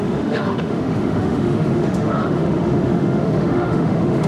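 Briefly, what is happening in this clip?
Steady cabin noise of an airliner in flight, a constant low rush of engines and airflow, with faint voices over it.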